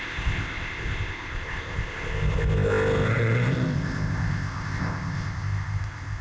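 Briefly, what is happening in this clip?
Slow city traffic heard from a bicycle: engines of nearby cars and vans running in a steady low rumble.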